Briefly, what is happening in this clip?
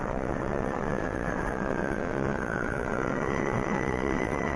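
Metro train pulling into the station, a steady rumble of wheels on rail that grows louder as it approaches.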